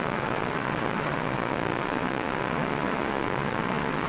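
Steady background noise in a room: an even hiss with a faint low hum underneath, unchanging throughout.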